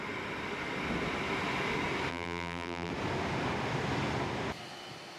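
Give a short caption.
Adelaide Metro 4000 class electric trains running through the station without stopping.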